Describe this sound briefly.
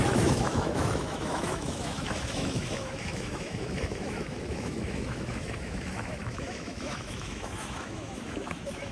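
Crowd of passers-by chatting.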